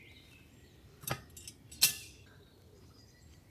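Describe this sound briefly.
Birds chirping in the woods, with scattered sharp clicks and knocks.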